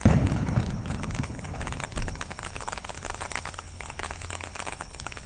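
Aerial firework shell bursting with a loud boom about a third of a second in, its low rumble echoing and fading, followed by a few seconds of dense crackling.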